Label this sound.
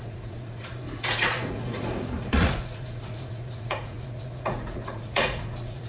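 knife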